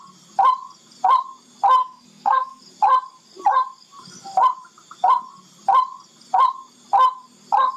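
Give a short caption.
Barred rail (tikling) calling, as played for lure calling.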